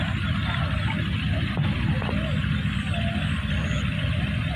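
Steady outdoor background noise with a low rumble, and a single sharp click a little under two seconds in.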